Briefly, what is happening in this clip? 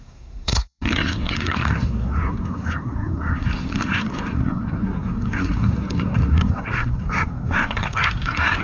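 Mallard ducks quacking in quick, repeated short calls.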